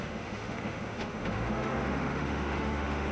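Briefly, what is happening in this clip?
Inside a pickup's cab on a wet road: steady tyre and road noise with the windshield wipers sweeping.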